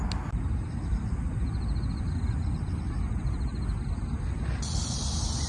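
Outdoor park ambience: a steady low rumble of wind on the microphone, with insects chirping faintly. About five seconds in, a dense, high insect buzz sets in.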